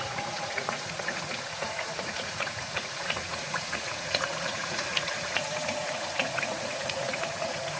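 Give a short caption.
Hash browns deep-frying in hot oil: a steady sizzle and bubbling full of tiny crackles.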